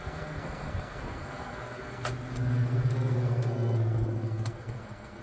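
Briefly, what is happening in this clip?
Diesel tractor engine idling steadily.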